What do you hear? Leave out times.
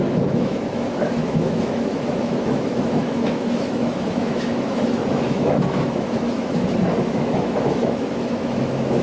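Electric commuter train running, heard from inside the carriage.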